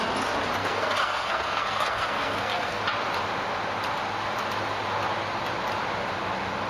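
Heavy demolition machinery running: a steady diesel drone with a low hum, with a few scattered light clinks.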